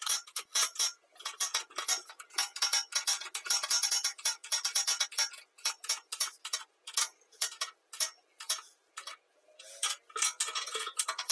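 Socket ratchet clicking in quick runs of strokes while bolts on the steel beam are worked, with short pauses between runs.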